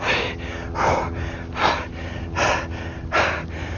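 A man breathing hard from exertion: five sharp, evenly spaced breaths, about one every 0.8 seconds, during a set of weighted lunges with twists.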